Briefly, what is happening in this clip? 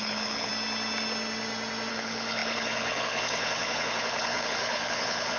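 Small electric stand mixer running steadily, its two beaters whipping fresh cream with sugar.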